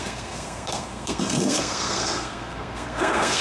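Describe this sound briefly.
A large cardboard box being cut and pulled open: a few separate scraping, rustling strokes.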